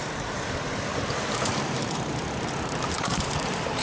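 Steady outdoor street noise with scattered light clicks in the second half and a sharper knock a little over three seconds in.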